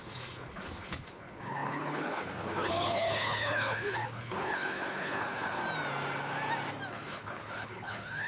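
A man yelling loudly in alarm, long and wavering in pitch, starting about two seconds in. Under it runs a steady low drone.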